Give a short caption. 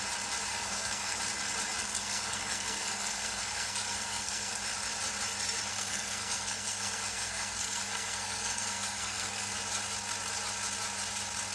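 Old metal lathe running with a steady machine hum and a hiss, while a boring bar cuts inside a workpiece spinning in the chuck to bore a seat for a bearing.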